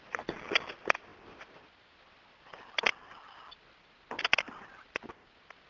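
Scattered clicks and taps in four or five short clusters, over faint room noise.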